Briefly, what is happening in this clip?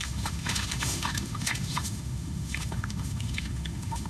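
Wet mud and shallow water squelching and sloshing as bare feet tread a mangrove mudflat and a hand digs into a waterlogged crab burrow. Many small irregular wet clicks and splashes sound over a low steady rumble.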